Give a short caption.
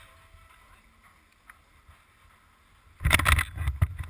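Vehicle ferry crossing ambience.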